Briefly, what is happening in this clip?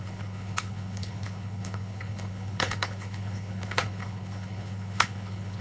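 Scattered light clicks and taps from a small screwdriver and fingers on the open underside of a Dell Inspiron 1525 laptop, about nine in all, over a steady low hum.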